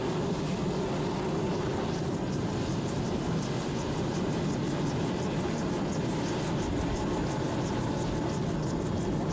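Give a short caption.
AH-1S Cobra attack helicopters starting up on the ground.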